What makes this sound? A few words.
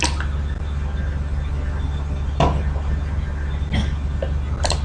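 computer mouse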